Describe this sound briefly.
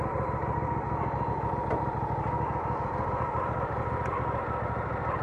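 Cruiser motorcycle engine running steadily with a low even pulse as the bike rolls in.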